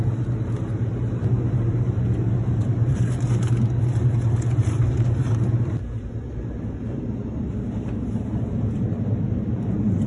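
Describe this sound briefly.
Steady low hum of convenience-store refrigerated display coolers.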